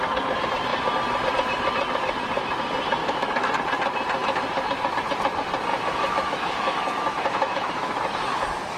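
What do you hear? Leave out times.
Bulldozer working: diesel engine running steadily, with the clank of steel tracks and a reversing alarm beeping in short spells a few times.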